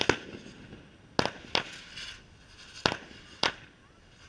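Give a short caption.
Fireworks display.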